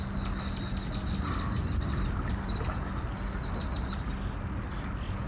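Many small birds chirping in quick succession over a steady low hum and rumble.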